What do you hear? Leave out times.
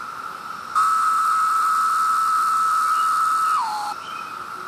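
Male periodical cicada (Brood II) singing its mating call to attract a female.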